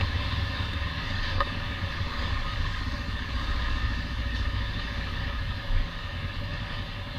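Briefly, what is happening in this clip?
Trail motorcycle engine running at low speed, heard from on board, with scattered knocks and rattles from the bike over rough ground.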